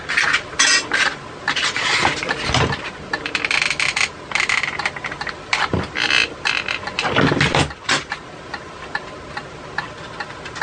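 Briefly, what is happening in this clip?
Hands handling small foam, plastic and aluminium-can parts on a workbench: scattered clicks and taps with stretches of rustling, and one louder knock late on.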